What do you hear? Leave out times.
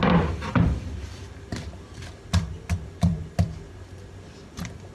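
Wooden spatula knocking and scraping against a black metal wok while diced onion is stirred in oil.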